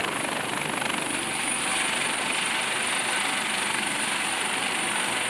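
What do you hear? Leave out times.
Helicopter's turbine engines and main rotor running close by as it sets down on and lifts off a ship's flight deck. The sound is a loud, steady noise with a thin high turbine whine on top.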